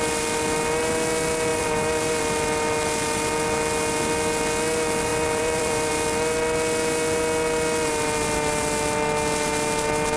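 Motor and propeller of a radio-controlled flying wing, heard from the camera mounted on the aircraft: a steady droning whine whose pitch dips slightly now and then and starts to climb near the end as the throttle opens.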